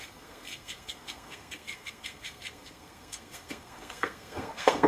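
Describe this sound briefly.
Watercolour brush dabbing on paper.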